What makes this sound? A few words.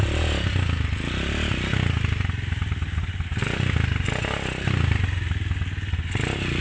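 motorcycle engine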